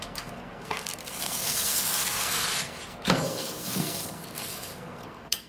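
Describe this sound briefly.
Sheets of thin translucent paper rustling and crinkling as they are unrolled and smoothed flat by hand.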